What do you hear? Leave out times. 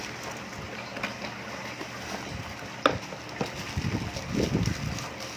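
Handling of packaging as an aquarium air pump is unboxed: a cardboard box opened and the pump in its plastic bag handled, with rustling and crinkling and a few sharp clicks and knocks.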